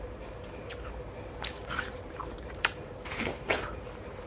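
Slice of watermelon being bitten and chewed: a handful of short, crisp crunches, starting about one and a half seconds in.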